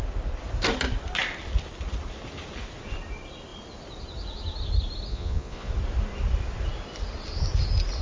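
A bow shot at a bear: a sharp crack of the bowstring release about half a second in, then a second sharp knock about half a second later.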